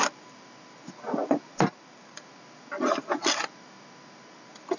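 Cardboard trading-card boxes being handled: scattered rubbing and scraping in short spells, with one sharp tap a little under two seconds in.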